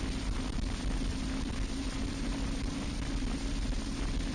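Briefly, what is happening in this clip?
Racing kart engine running hard at high revs.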